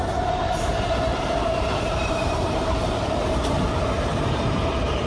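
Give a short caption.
A train running past, a steady rumble with a whine that slowly slides down in pitch.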